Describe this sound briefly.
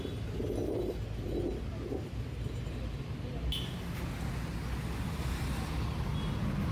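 Steady low rumble of road traffic.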